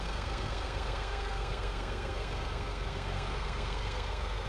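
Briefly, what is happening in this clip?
Ford 4600's 3.3-litre three-cylinder diesel engine running steadily under load, pulling a two-furrow mounted plough through the soil.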